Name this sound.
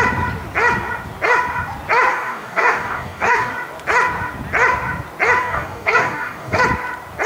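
dog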